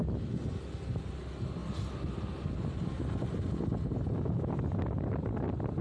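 Wind buffeting the microphone of a moving motor scooter, a steady low rumble with the scooter's engine and road noise underneath.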